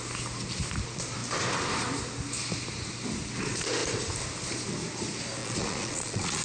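Footsteps and shuffling as several people walk across a carpeted stage, with a few light knocks, over a steady low hum.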